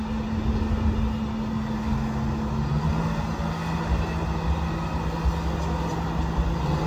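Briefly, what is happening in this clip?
Rock crawler's engine pulling at low revs while it climbs over boulders.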